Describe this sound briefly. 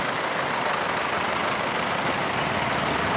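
A procession of vintage tractors driving past one after another, their engines running steadily.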